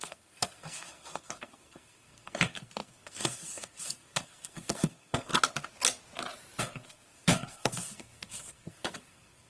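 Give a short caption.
Irregular handling noises of packaging and the plastic parts of a Miele S6 canister vacuum: scrapes, crinkles and clicks in short bursts with pauses between them.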